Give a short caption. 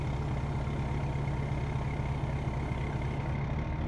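Scania 143's V8 diesel engine running at raised revs to drive the loader crane's hydraulics as the boom is folded.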